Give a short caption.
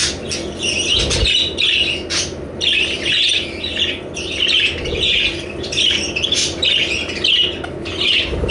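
Several budgerigars chattering, a dense, continuous run of quick warbling chirps.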